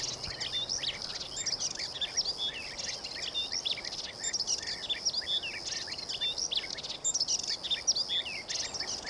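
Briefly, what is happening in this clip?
European bee-eaters calling: many short chirps overlapping continuously, over a steady high hiss.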